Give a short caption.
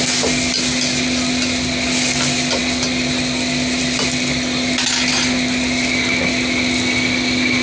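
A metal ladle stirring bean sprouts and cabbage in a wok over a gas flame, clanking and scraping on the wok, with steady frying sizzle and a steady hum underneath.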